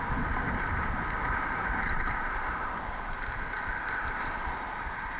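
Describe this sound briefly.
Wind buffeting an action camera's microphone on a moving bicycle, with road traffic noise.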